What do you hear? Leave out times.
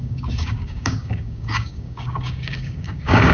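Small clicks and taps of a precision screwdriver handle and its extension shaft being handled and fitted together.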